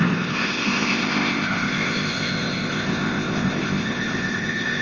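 Leguan bridge-laying tank's MTU V12 diesel engine idling steadily, with a faint high whine that drifts slowly down in pitch.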